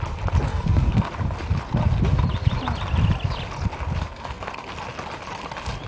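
Horses' hooves clip-clopping on an asphalt lane as a group of ridden horses walks past, the many overlapping, irregular hoofbeats of several horses at once.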